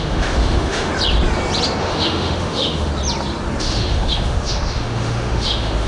Mea Shearim, Jerusalem, Israel - Rekach alley, mea shearim
soundwalk through the alley - contains a snippet of conversation in yiddish and children playing at a pretend wedding.